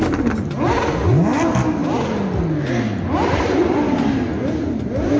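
Car engines revving, their pitch climbing and dropping in repeated, overlapping sweeps every second or two.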